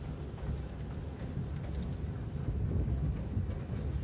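An amusement-park miniature train ride running, heard from inside its open car: a steady low rumble with a few faint clicks.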